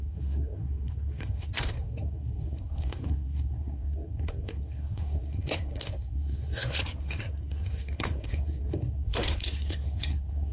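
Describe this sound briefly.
Small handling sounds of phone screen parts: scattered clicks and taps of the screen and a metal pry tool on the work surface.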